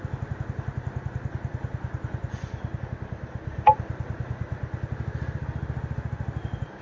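Royal Enfield Classic 350's single-cylinder engine running at low revs, an even beat of about a dozen pulses a second, with one sharp click about three and a half seconds in. Near the end the beat stops abruptly, giving way to a steady rush of noise.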